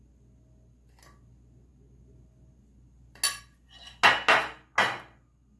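Metal spoon knocking and scraping against a glass dish of dry cake mix: one sharp click about three seconds in, then three louder scrapes in quick succession.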